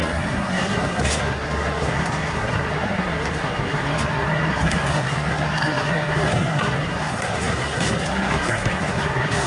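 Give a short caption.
Volvo FH logging truck's diesel engine running steadily at low revs.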